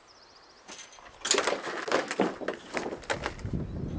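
Quick run of knocks, clicks and rustling from cables, connectors and gear being handled, starting about one and a half seconds in, with wind rumbling on the microphone from about three seconds in.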